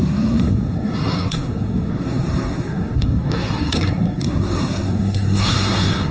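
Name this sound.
wire cutters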